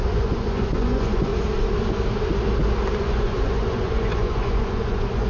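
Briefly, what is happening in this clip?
Italian honey bees humming steadily over an open hive, the combined buzz of many bees, with a few faint clicks.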